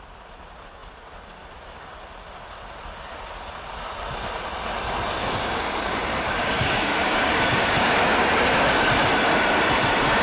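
ED4M DC electric multiple unit approaching and passing. Its wheel-and-rail rolling noise grows steadily louder over about eight seconds, then holds steady as the cars go by.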